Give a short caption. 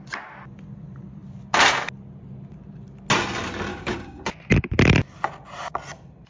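Kitchen food-preparation sounds in quick succession.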